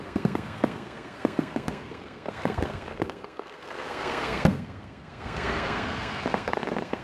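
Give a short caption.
Aerial fireworks display: a dense, continuous run of sharp bangs and crackles.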